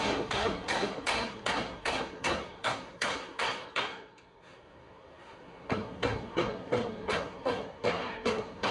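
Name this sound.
mallet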